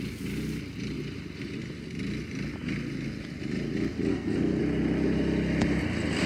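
Small single-cylinder gas engine of an off-road go-kart running steadily, growing louder as the kart comes closer and passes close by near the end.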